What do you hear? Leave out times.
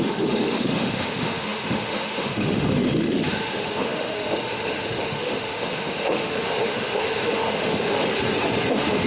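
BR Standard Class 9F steam locomotive 92214 running slowly past with a goods train. The engine hisses steam and the wagon wheels click over the rail joints.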